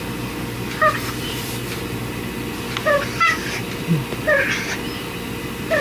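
Tabby-and-white domestic cat meowing about five times in short calls, the loudest a little past the middle. The cat is begging for food, asking for sashimi instead of the dry food in its dish.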